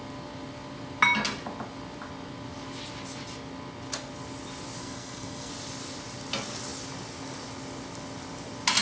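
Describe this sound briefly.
Aloo paratha frying in ghee on a griddle pan, sizzling under a steady low hum, with a few sharp knocks and clinks of the spatula and brush against the pan and the glass ghee bowl.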